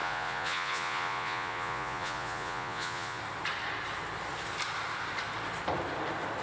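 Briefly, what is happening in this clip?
Youth ice hockey play heard from the boards.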